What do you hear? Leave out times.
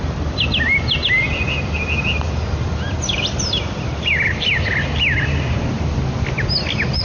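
Birds chirping: many short, quick calls in overlapping runs, faint over a low steady background rumble.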